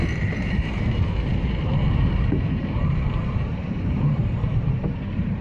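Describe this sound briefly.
Water-balanced cliff railway car running up its rails into the top station: a steady low rumble.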